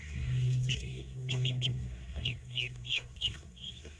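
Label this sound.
duckling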